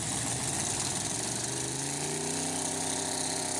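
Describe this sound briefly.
Small-tire drag car's engine running loud at the starting line.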